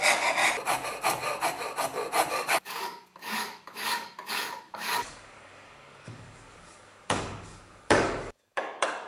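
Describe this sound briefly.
Rasp or file scraping a birch axe handle in quick back-and-forth strokes, in two long spells with scattered knocks between.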